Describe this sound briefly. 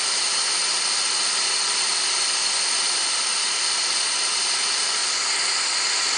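Steady hiss of compressed shop air rushing through an Airlift venturi vacuum bleeder as it works the cooling system toward its test level.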